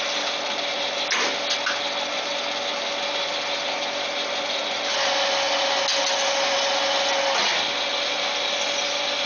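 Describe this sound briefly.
Small Jet TL-25 turret lathe running with a steady hum, broken by about a dozen sharp metallic clunks at irregular spacing as the turret is indexed and the slide levers are worked by hand to machine a steel coupling.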